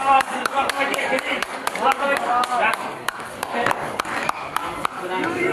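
Hands clapping in a steady rhythm, about four claps a second, stopping about four and a half seconds in, with voices talking underneath.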